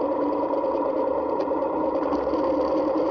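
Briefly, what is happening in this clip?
Yamaha Midnight Star 1900's air-cooled V-twin running steadily under way, heard through a camera mounted on the motorcycle.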